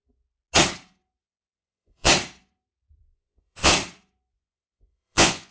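ICS XFG gas blowback airsoft pistol fired four single shots, evenly spaced about a second and a half apart, each a sharp crack that dies away quickly.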